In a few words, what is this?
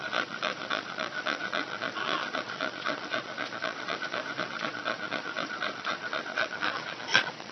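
dog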